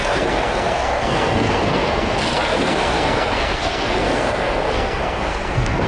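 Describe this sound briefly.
Small sea waves washing onto a sandy shore, with wind blowing over the microphone as a steady rushing noise.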